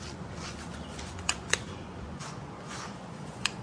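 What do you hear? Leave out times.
A pet slicker brush with fine wire pins raking through a cat's thick fur in repeated strokes, a soft rasping hiss. There are a few sharp clicks.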